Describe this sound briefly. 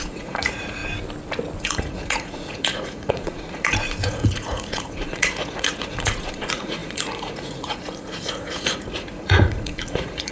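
Mouth sounds of a man eating rice with chicken and mutton curry by hand.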